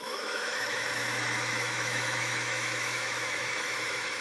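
Turin DF83V single-dose coffee grinder grinding a dose of beans, its variable-speed brushless motor set to 1200 RPM driving 83 mm flat burrs: a steady motor hum under the grinding hiss of the beans, tailing off near the end.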